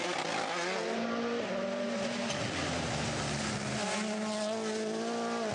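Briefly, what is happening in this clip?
Rally car engines at full throttle: the engine note climbs steeply, drops with gear changes, holds.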